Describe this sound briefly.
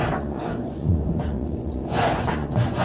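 A raw turkey being shifted by hand in a disposable aluminium foil roasting pan.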